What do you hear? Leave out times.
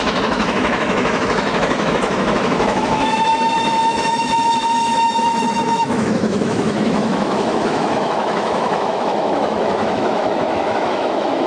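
Great Western steam locomotive running fast with a passenger train, its exhaust and wheels making a loud rushing noise as it approaches.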